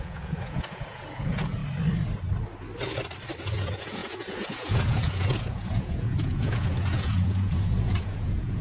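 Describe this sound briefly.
Engine of an earth-moving machine pushing dirt, working under varying load, its level and note rising and falling, with a few brief drops.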